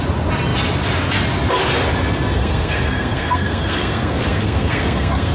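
A train or tram running, with a steady low rumble and a short, louder squeal or scrape of wheels about one and a half seconds in.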